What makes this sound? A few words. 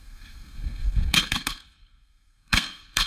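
gunshot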